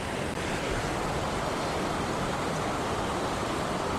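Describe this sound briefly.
Rushing river rapids: a steady, loud wash of white water over boulders.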